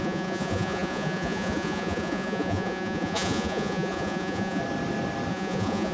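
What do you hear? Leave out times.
Hot-forging line machinery running steadily, a loud mechanical din with a steady high whine and a lower hum.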